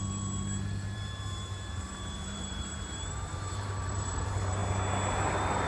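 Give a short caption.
Electric RC model plane's motor and propeller whining in flight.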